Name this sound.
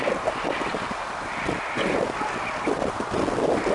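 wind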